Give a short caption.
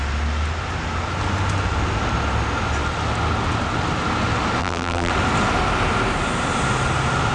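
City street traffic with a siren wailing.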